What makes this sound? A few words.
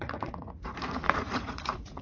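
paint tubes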